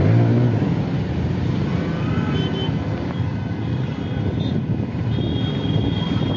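Many motorcycle and scooter engines running as riders pass close by in a stream of road traffic. A high steady tone sounds over them for the last second and a half.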